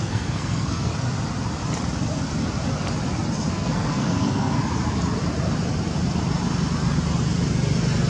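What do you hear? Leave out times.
A steady low rumble with a faint hiss over it, unbroken and without distinct events.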